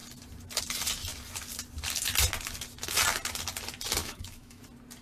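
Foil trading-card pack (2011 Panini Crown Royale football) being torn open and crinkled by hand, in several crackling bursts with one sharp tear about two seconds in.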